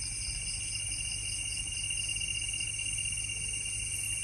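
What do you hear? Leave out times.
Night insect chorus: several steady high trills at different pitches, with a pulsing chirp that comes and goes.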